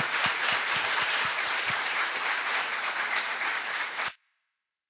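Audience applauding, many hands clapping together; the applause cuts off suddenly a little over three and a half seconds in.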